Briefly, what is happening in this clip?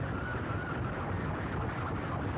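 A stack of PA horn loudspeakers blasting at competition volume, so loud the recording is a distorted, overloaded roar.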